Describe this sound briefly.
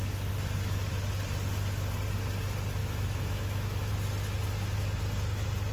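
Combine harvester running steadily as it cuts standing wheat, with a constant low engine drone.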